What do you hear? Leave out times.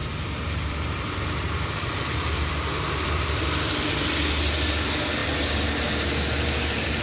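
Passenger coaches of an express train rolling past on the rails as it pulls out of the station.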